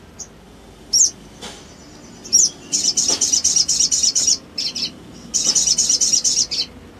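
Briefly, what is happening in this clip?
Male olive-backed sunbird calling.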